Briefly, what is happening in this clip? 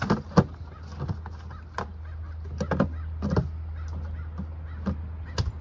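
Bird calls over a steady low hum.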